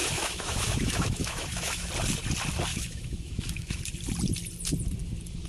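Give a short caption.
Water sloshing and splashing, with scattered knocks and cracks of sticks and mud, as a beaver dam is pulled apart by hand and potato rake.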